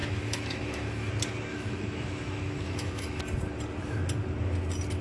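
Scattered light metallic clicks and ticks of hand tools working the rocker arms and adjusting screws of an air-cooled VW engine during a valve adjustment, over a steady low hum.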